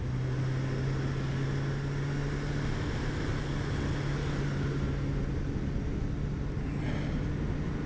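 Kawasaki Z1000 inline-four engine running at a steady speed under way, its note holding constant, over heavy wind and road rush.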